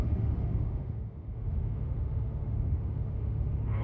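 Steady low rumble of engine and tyre noise inside a vehicle's cabin while driving at highway speed, dipping briefly about a second in.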